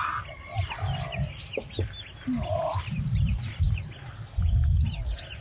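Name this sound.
bird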